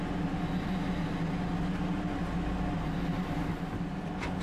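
Steady low hum with a few fixed tones, like a room fan or appliance, under quiet Play-Doh handling. Near the end come a few sharp clicks.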